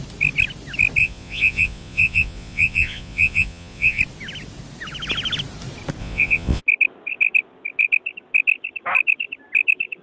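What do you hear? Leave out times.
Female common quail calling.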